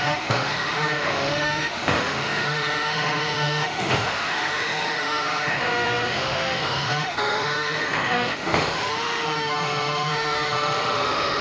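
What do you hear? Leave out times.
Maestro mini chainsaw ripping lengthwise along a felled coconut palm trunk.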